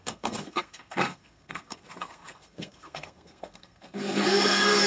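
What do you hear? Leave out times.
Electric hand drill boring through the white plastic desoldering-gun holder in four short bursts, the motor whine rising as each burst starts and falling as it stops. Between the bursts there are light clicks and taps of hand tools and parts being handled.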